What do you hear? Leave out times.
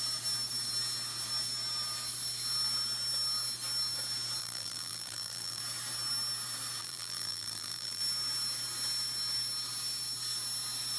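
CNC plasma cutter's torch cutting steel plate: a continuous loud hiss with a thin, steady high whine over a low hum.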